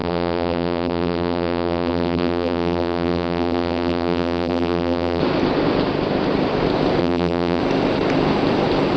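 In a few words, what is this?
rain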